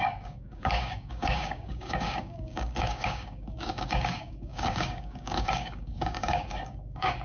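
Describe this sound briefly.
Kitchen knife dicing an onion on a cutting board.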